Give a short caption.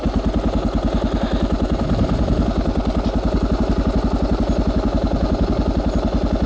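Suzuki DR650 single-cylinder motorcycle engine running steadily at low speed.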